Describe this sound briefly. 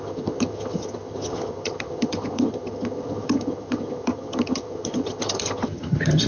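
Quick, light clicks and taps of small plastic parts being handled and worked with a screwdriver as a toy mist generator's plastic water tank is taken apart, over a faint steady hum.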